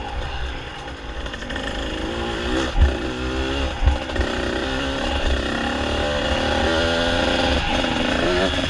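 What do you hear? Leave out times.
Dirt bike engine running under load, its pitch rising and falling again and again as the rider accelerates and eases off along the trail.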